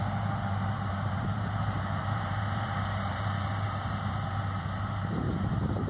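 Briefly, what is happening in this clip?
A heavy engine running steadily.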